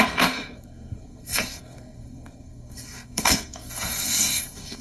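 Trading cards in rigid plastic top loaders being handled and set down on a table: a few sharp plastic clicks and taps, two close together at the start and a louder one about three and a half seconds in, with light rustling of cards.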